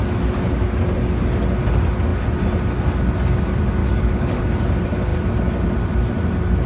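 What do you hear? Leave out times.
Rubber-tyred Tokyo Monorail car in motion, heard from inside the car: steady running noise with a low rumble and a constant hum.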